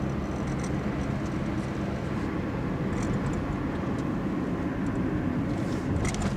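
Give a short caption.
Car engine hum and road rumble heard from inside a moving car, the engine note shifting in pitch several times.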